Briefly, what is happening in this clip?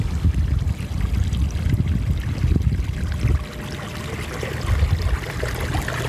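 Water trickling and lapping around a kayak's hull.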